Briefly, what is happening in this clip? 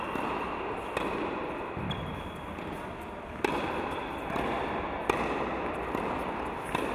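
Tennis racket striking the ball in a volley exchange on an indoor hard court.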